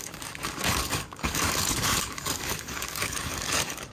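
A plastic zip-top bag is pulled open and crinkled as a hand rummages inside, with the pocket knives in it clicking and clinking against each other. The rustling is loudest about a second or two in and dies away near the end.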